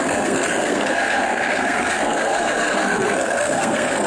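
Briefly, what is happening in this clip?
Wheels rolling over rough, cracked asphalt.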